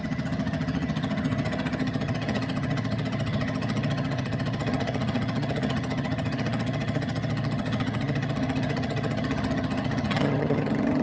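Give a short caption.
Yamaha XS360's parallel-twin four-stroke engine running steadily through its chrome exhaust.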